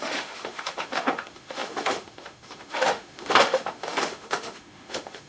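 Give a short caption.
Small plastic toy figures clicking against each other in a plastic tray while a clear plastic cover is handled and pressed down over them.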